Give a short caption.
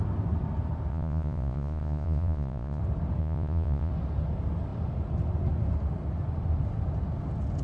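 Steady low rumble of road and engine noise, heard from inside a moving car's cabin.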